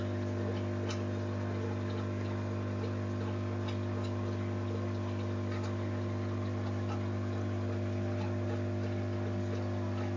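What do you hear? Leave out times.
Steady electric hum of an aquarium air pump driving sponge filters, a low buzz with overtones that does not change, with faint irregular ticks of bubbles over it.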